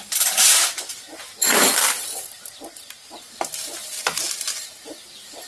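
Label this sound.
corn kernels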